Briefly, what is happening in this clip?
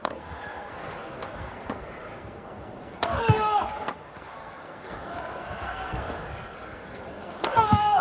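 Badminton doubles rally: sharp cracks of rackets striking the shuttlecock at irregular intervals.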